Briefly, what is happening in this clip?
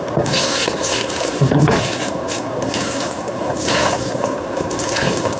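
Plastic spatula stirring and tossing noodles in a nonstick frying pan.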